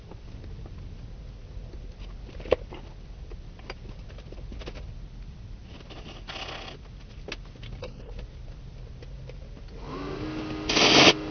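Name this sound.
wood lathe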